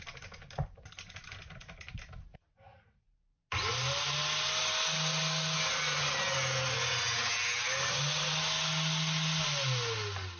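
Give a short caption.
Clicks and scraping as an iron flat bar is set in the cutting jig.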